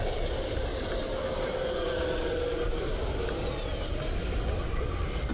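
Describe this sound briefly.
Twin 64 mm electric ducted fans of an Arrows F-15 RC jet whining in flight, the pitch rising and falling as it makes two passes, over low wind rumble on the microphone.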